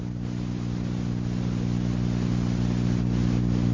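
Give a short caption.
Low electrical hum with tape hiss from an old video tape's sound track, steady in pitch and slowly growing louder.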